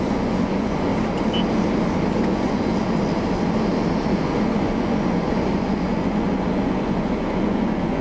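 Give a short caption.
Steady running hum of a car heard from inside its cabin, with a few light clicks.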